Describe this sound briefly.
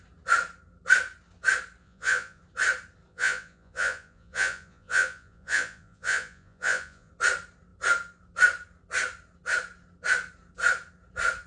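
Breath of fire through an O-shaped mouth.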